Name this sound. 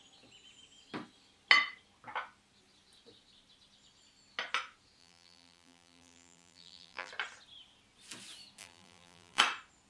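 mugs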